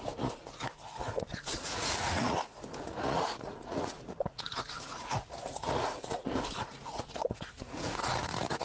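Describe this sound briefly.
Biting and chewing powdery freezer frost: dense, irregular crisp crunches and crackles, mouthful after mouthful.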